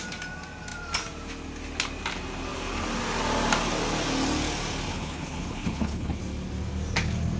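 A motor vehicle engine humming low and steady, growing louder toward the end, with a few faint clicks over it.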